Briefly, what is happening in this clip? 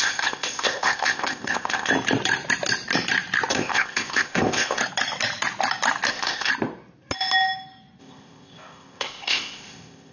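A fork beating raw eggs in a white bowl.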